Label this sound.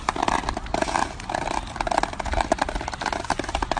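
leash handle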